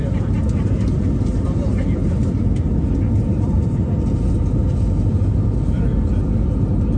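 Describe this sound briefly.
Cabin noise of an Airbus A320neo climbing out just after takeoff: a loud, steady rumble of its CFM LEAP-1A engines at climb power and the rush of air past the fuselage, heard from a window seat over the wing.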